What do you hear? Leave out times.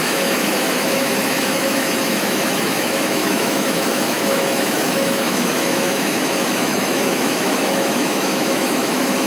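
A Ferraro felt-type open-width compactor running: a steady, loud, even whirring hiss of machinery with a faint steady hum tone.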